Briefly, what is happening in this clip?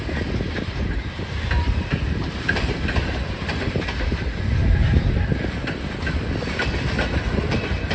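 Freight cars of a mixed manifest train (tank cars, covered hoppers, boxcars) rolling steadily past, their wheels clacking over rail joints in a continuous run. A brief faint wheel squeal comes now and then, over a heavy low rumble that gusts of wind on the microphone add to.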